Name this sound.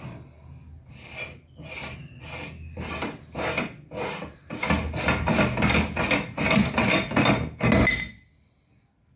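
meat grinder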